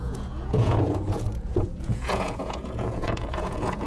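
Scattered knocks and clatter of small objects against a wooden bench as a child handles things in it, over a low steady rumble.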